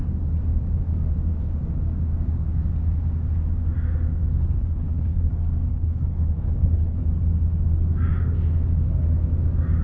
Rue Cardinale, Aix-en-Provence, Frankreich - Hotel Cardinal, backyard, quiet morning and churchbells
Soundscape of the hotels backyard, recorded on the windowsill of the bathroom. Sounds of birds, something that sounds like a vacuum cleaner, water running down a drain, a car, finally the bells of the nearby church. Binaural recording. Artificial head microphone set up on the windowsill of the bathroom. Microphone facing north. Recorded with a Sound Devices 702 field recorder and a modified Crown - SASS setup incorporating two Sennheiser mkh 20 microphones.